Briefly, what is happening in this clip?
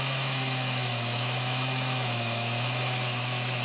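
An electric mill running steadily: a strong motor hum whose pitch wavers slightly, over an even hiss.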